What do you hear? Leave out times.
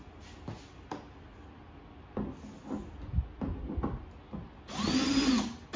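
Cordless drill-driver driving a screw into a flat-pack cabinet panel.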